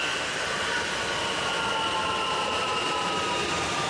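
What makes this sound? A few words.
train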